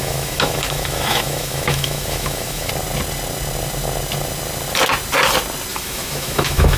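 A domestic cat purring, a steady low rumble that fades out about halfway and comes back briefly near the end. Light taps and clicks run through it, with two sharp knocks a little past four and a half seconds in and a heavier thump about six and a half seconds in.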